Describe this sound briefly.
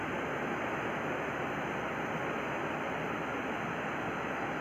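Three-bowl textile mangle and drying range running: a loud, steady machine noise with a faint low hum, unchanging throughout.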